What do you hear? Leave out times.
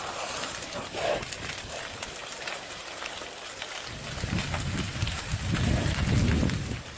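A fully involved structure fire burning, a steady hiss dense with crackling.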